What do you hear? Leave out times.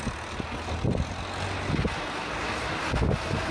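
Steam-hauled train under way behind Caledonian Railway 0-6-0 No. 828, with wind on the microphone.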